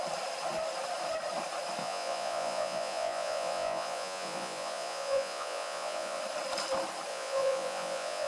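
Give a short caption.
Steady rushing hiss of water along the hull of a Musto Skiff sailing at speed, with scattered short clicks.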